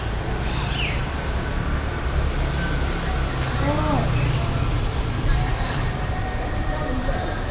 北埔公有零售市場, Beipu Township - Traditional market
Traditional market, Traffic sound, Morning in the area of the market, bird sound, Binaural recordings, Sony PCM D100+ Soundman OKM II